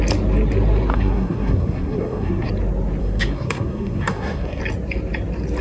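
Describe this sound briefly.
Close-miked chewing of a mouthful of nasi goreng pattaya, fried rice wrapped in omelette.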